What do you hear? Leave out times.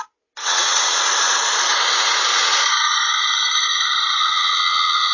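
The Switchblade flying car's engine running steadily on the ground: a steady whine over hiss.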